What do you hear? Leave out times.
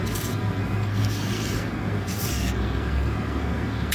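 Sections of a three-piece paddle's shaft being slid and handled together.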